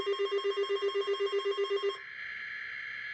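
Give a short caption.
Several NOAA Weather Radio receivers sounding their alarms together for the Required Weekly Test.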